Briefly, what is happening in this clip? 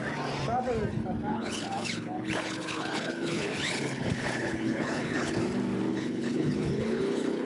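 Radio-controlled monster truck running on gravel.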